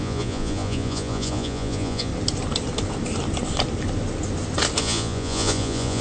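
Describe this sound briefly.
Brushtail possums chewing and crunching apple slices.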